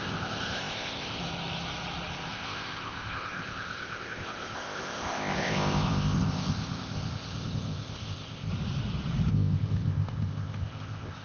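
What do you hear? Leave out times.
Vehicles passing on the road close by.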